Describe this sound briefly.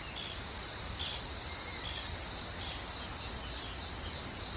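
Tropical rainforest morning ambience.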